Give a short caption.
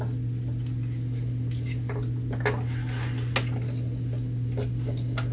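A few faint, sharp clicks and taps of the printer's plastic document-feeder pickup roller parts and spring being handled and fitted back together by hand.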